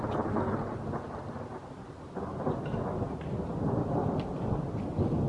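Thunder from a nearby storm: a rumble that breaks in suddenly and rolls on, swelling again about halfway through.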